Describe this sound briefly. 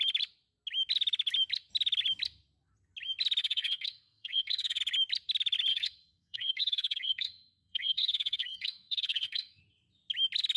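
Female prinia (prenjak) calling over and over.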